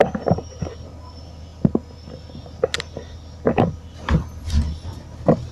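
Irregular sharp clicks and knocks, about a dozen, over a steady low hum: handling noise as an antenna is hooked up to a CRT television.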